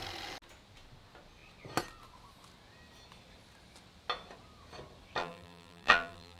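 An angle grinder's whir trails off and cuts off suddenly just after the start. Then about five sharp knocks and clacks of aluminium pieces as a mitered corner piece is set against the flatbed frame for a test fit, the loudest near the end.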